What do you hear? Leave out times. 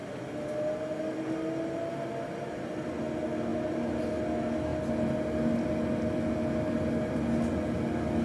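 Boeing 737-800 simulator's jet engine sound spooling up for takeoff: a steady rumble.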